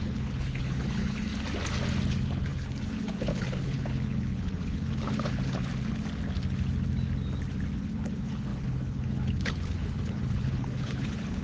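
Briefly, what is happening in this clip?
Sea water washing and lapping against shoreline rocks, with a low rumble of wind on the microphone and a couple of short sharp clicks.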